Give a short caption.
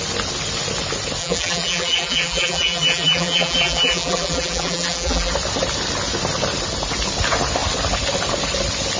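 Steady sizzling hiss of chicken frying in a pan, broken by a few sharp knocks of a utensil against the pan, two of them deeper clanks.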